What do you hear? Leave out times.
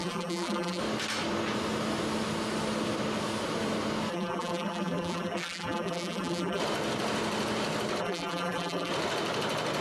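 A quick run of hammer strikes on hot steel over an anvil.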